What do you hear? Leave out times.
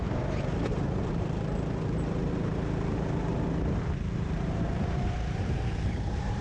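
Onboard sound of a Sodi RT8 rental kart's four-stroke engine at racing speed, its pitch climbing as it accelerates out of corners and dropping back as it lifts off, over a steady rumble of tyres and road.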